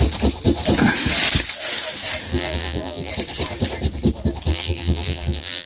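A large metal coin scraping the coating off a scratch-off lottery ticket in quick, repeated short strokes.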